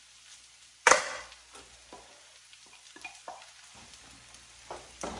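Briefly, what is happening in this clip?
Stir-frying noodles and tofu in a skillet: scattered taps and knocks of utensils against the pan over a faint sizzle.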